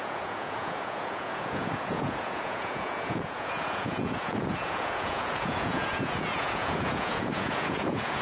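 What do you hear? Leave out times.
Wind on the microphone and rustling in dry leaves and pine needles, with scattered soft crunches and thuds.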